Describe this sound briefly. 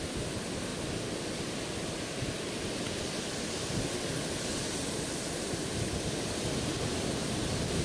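Sea surf breaking and washing up a sandy beach: a steady rush of waves, with some wind on the microphone.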